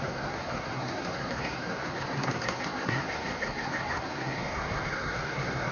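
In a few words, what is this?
milling machine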